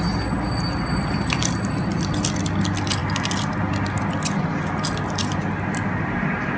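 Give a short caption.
Handling noise from a stainless steel link watch bracelet being turned in the hands: scattered small clicks and rustles.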